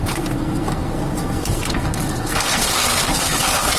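Paper shopping bag rustling and crinkling as it is handled, starting about two and a half seconds in, over the steady low hum of a car interior. A few light clicks come before it.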